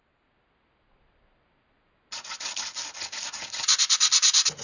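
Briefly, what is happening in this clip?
Hand-sanding a steel knife blade with fine P220 sandpaper: two runs of quick, even back-and-forth rubbing strokes. A long faint stretch of light rubbing with steel wool follows.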